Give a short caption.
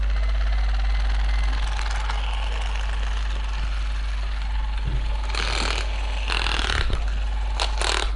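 Small handheld electric face device running against the cheek, a thin whine that wavers slightly in pitch as it is moved, over a steady low hum.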